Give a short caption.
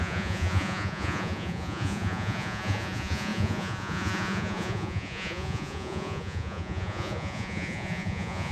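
Several motocross dirt bikes running around the track together, their engines revving up and down through the turns and jumps.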